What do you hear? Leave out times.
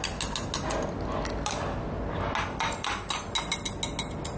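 Eggs being beaten with chopsticks in a glass bowl: fast runs of rapid clicking against the glass, with scattered single clinks and taps of utensils and glassware in between.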